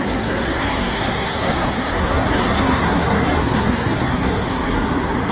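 Steady city street noise of road traffic passing, swelling slightly in the middle, with a few faint clicks.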